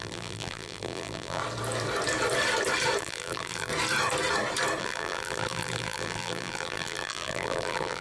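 Chicken broth pouring in a stream from a glass measuring cup into a hot flour roux in a pan, starting about one and a half seconds in. A wire whisk clicks lightly against the pan as the broth is stirred in.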